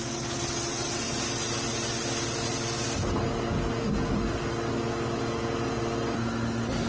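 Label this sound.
machining center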